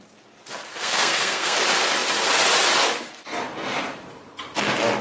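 Handling of a crusty ring-shaped bread loaf on a wooden cutting board: a dry rustling for about two and a half seconds, then a sharp knock near the end as the loaf meets the board.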